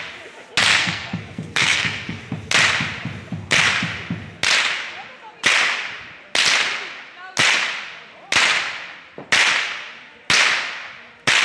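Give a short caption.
Long carnival whips cracked in unison by a group of Swabian Fasnet whip crackers.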